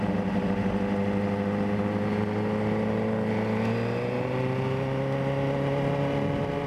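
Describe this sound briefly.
Suzuki GSX-R750 inline-four engine running under load while riding, its note climbing in pitch and dropping back several times as the throttle is worked and gears change, over steady wind rush.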